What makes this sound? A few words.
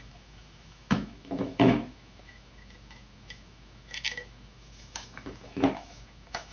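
hair dryer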